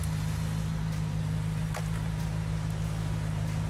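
Steady low engine and road drone heard from inside a moving car, with a single sharp click about two seconds in.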